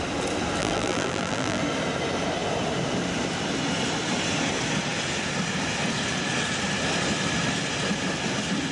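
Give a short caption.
Freightliner Class 66 diesel locomotive and its long train of loaded hopper wagons passing close by, a steady, loud rumble and rattle of wagon wheels on the track that keeps up evenly as wagon after wagon goes by.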